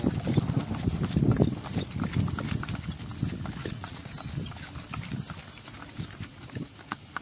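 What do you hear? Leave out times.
Hooves of a pair of mules clip-clopping steadily on asphalt as they pull a wagon.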